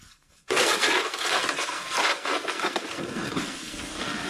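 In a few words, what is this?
snow shovel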